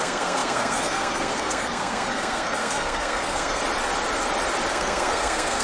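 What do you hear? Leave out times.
Fast, steady rain falling on wet pavement: an even splashing hiss of many drops.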